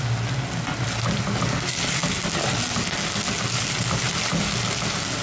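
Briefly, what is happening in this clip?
Sliced onions, green chillies and curry leaves sizzling steadily as they fry in hot oil in a clay pot, with a wooden spoon stirring through them.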